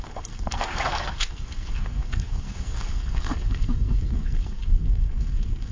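Muddy shallow water sloshing and splashing as hands and bare feet work through it, with scattered sharp clicks and splashes over a steady low rumble.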